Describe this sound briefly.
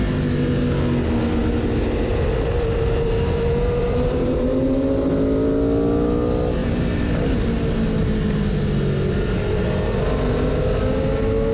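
Aprilia Tuono V4 1100's V4 engine heard from on the bike at speed, its pitch climbing under throttle and dropping back several times as the rider shifts and slows for corners, over a steady rush of wind.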